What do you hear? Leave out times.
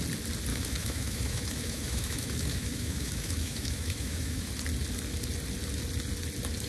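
Steady rain: a constant hiss with many small drop ticks, over a low, uneven rumble.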